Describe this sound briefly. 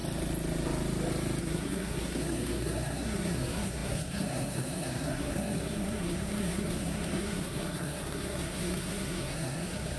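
Motor scooter engine running steadily while riding, with wind and road noise across the microphone.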